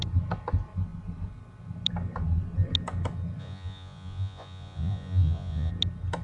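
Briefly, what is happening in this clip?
Scattered sharp clicks of a computer mouse, some in quick pairs, over a steady low hum.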